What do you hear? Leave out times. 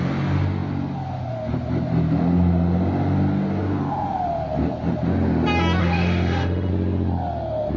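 Scania 113 truck's 11-litre six-cylinder diesel through an open straight exhaust pipe, revving and dropping in several steps as the tractor-trailer pulls across the yard and past. A short falling whistle follows each drop in revs.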